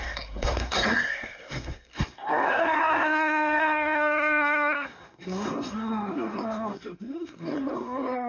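A few sharp knocks at the start, then one long, steady wailing cry held for about two and a half seconds, followed by a boy's wavering, broken sobbing.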